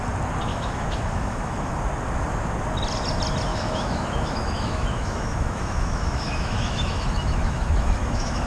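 Outdoor ambience: a steady low noise, with small birds chirping from about three seconds in until near the end.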